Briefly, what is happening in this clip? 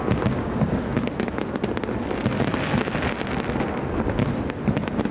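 Aerial firework shells bursting in a continuous barrage: a dense run of bangs and crackling, with several swells of crackle.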